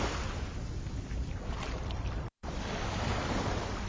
Cra., Santa Marta, Magdalena, Colombia - Oleaje en Santa Marta
Sonido en playa de Santa Marta, Colombia. Grabación con EDIROL By Roland para proyecto de web cultural Agenda Samaria